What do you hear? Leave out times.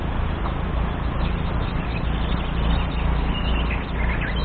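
Wind buffeting the microphone with a steady low rumble.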